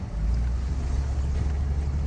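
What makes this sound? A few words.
siren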